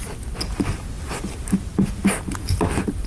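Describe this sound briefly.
Corgi puppy gnawing a deer antler: irregular clicks and scrapes of teeth on the hard antler.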